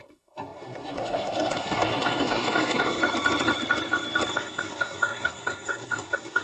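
Singer Heavy Duty electric sewing machine stitching net material. The motor comes up to speed with a rising whine about half a second in, then runs steadily with a regular ticking about three times a second, and stops just before the end.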